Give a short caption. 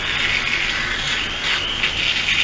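Bicycle freewheel ticking steadily as the bike coasts.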